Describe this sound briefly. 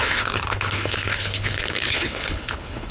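Glossy catalogue pages being flipped quickly by hand.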